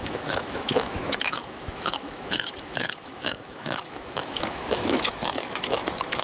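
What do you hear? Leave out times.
Close-up eating sounds: crunching and chewing through the shells of cooked field crab, with spoons clicking against plates, in a quick, irregular run of sharp clicks and crunches.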